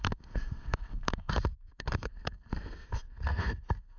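Handling noise on a handheld camera's microphone: irregular scrapes and knocks over a low wind rumble.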